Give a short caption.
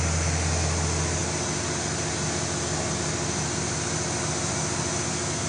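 Farm tractor's diesel engine running steadily with a deep hum.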